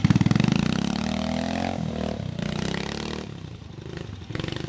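Vintage trial motorcycle engine revving under throttle as the bike climbs, its pitch rising sharply at the start, sagging and rising again, then easing off about three and a half seconds in before another short burst of throttle near the end.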